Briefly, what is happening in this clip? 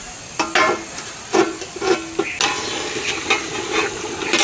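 A metal spoon stirring duck curry in a pot, scraping and clinking against the pot at irregular intervals over a steady frying sizzle.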